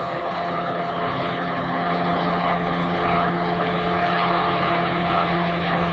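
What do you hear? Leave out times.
Small boat's outboard motor running steadily at speed as the boat passes.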